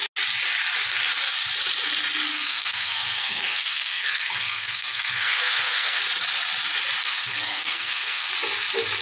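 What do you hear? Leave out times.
Indian mackerel shallow-frying in oil on a flat tawa: a steady sizzle, with a metal spatula now and then scraping the pan as the fish are turned.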